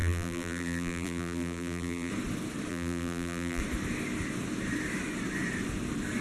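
Steady low rumbling background noise, with faint short chirps recurring every second or so.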